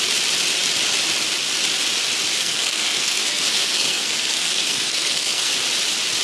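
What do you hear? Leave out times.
Heavy rain hitting a car's windshield and roof, heard inside the cabin: a steady, dense hiss with no let-up.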